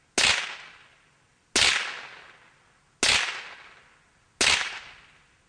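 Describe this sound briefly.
Gunfire at pumpkin targets.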